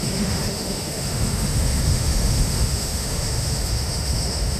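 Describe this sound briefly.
A steady, high chorus of insects in a rice paddy, with gusts of wind rumbling on the microphone underneath.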